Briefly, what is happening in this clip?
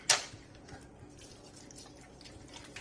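Scattered clinks and knocks of a metal spoon and the meat against a ceramic plate as a marinade is rubbed by hand into a boneless lamb leg.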